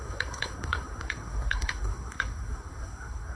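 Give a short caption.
Typing on a smartphone's touchscreen keyboard.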